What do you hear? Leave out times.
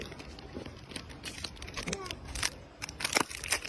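Plastic snack wrapper crinkling and rustling in irregular crackles as it is handled and torn at.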